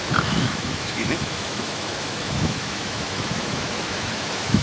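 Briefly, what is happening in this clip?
Steady outdoor background hiss with a fluctuating low rumble on the microphone and a few soft low bumps from handling a glass.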